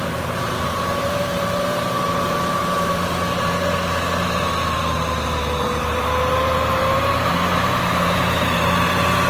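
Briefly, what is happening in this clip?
Kubota M6040SU tractor's diesel engine running steadily as it works through a flooded rice paddy on steel cage wheels, with a whine that wavers slightly in pitch over the engine note.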